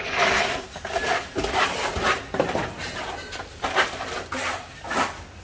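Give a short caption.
Steel plastering trowel scooping cement mortar off a board and slapping and scraping it onto a brick wall, in a run of irregular scrapes and sharp knocks.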